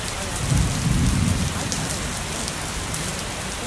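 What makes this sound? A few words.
rain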